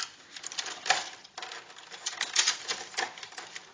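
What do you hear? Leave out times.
Wire connectors and flat ribbon cables being unplugged by hand from a laser printer's main board: irregular small plastic clicks and rattling.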